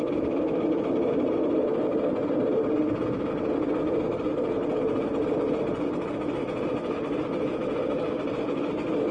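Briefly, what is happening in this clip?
Coal-fired live-steam miniature locomotive and its riding car running along a garden railway track, heard from on board as a steady, loud running noise of the loco working and its wheels on the rails.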